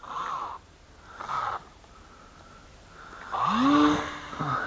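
RC plane's motor and propeller heard from the plane's onboard camera, throttled up in short bursts with rushing air; about three and a half seconds in it spools up in a rising whine and holds its pitch briefly.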